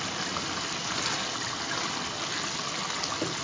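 Radish and spinach boiling hard in their cooking liquid in a pan: a steady bubbling hiss with small pops, as the water is cooked off.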